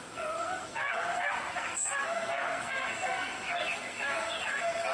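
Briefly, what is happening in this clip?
A pack of rabbit hounds baying while running a rabbit, many voices overlapping.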